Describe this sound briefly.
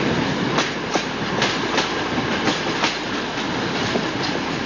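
Passenger train running along the line, heard from an open carriage window: a steady rumble of wheels on rail with the clickety-clack of many sharp, irregular clicks as the wheels cross rail joints.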